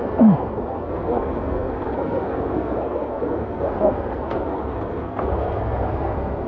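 Honda CRF150 single-cylinder four-stroke trail bike running at low revs as it wades through a muddy, fast-flowing stream, with water churning and splashing around the wheels. A short sound drops quickly in pitch about half a second in.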